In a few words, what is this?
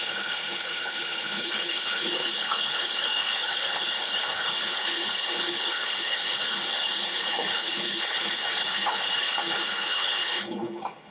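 tap water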